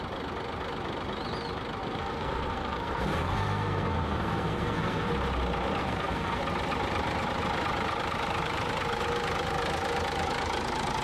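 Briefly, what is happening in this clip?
Vintage coach's diesel engine idling steadily with a knocking beat.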